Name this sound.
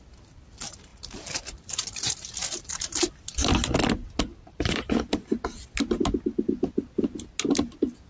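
plastic bag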